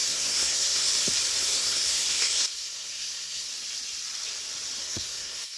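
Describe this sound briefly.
Chunks of meat and fish fillets sizzling in cast iron frying pans.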